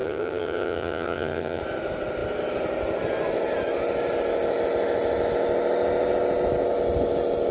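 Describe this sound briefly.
Radio-controlled Caterpillar bulldozer model running as it tracks forward pushing dirt with its blade.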